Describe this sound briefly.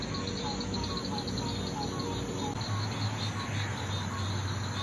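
Night insects, crickets among them, chirping in a steady, evenly repeating chorus.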